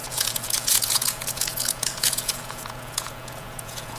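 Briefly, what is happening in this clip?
Crackling and crinkling of a foil trading-card pack being cut open, a run of short sharp crackles over a steady low hum.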